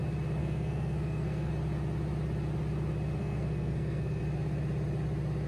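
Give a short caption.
A North American Harvard's nine-cylinder Pratt & Whitney R-1340 Wasp radial engine and propeller droning steadily in flight, heard from the cockpit with air rushing past.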